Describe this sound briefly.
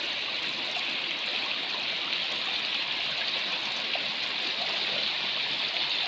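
Steady rushing of a rocky mountain river.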